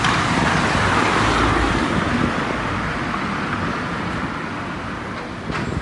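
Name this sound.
vehicle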